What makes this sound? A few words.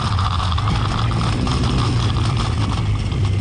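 RC plane motor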